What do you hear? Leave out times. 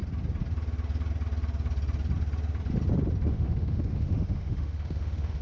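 Old JCB backhoe's diesel engine running steadily at idle.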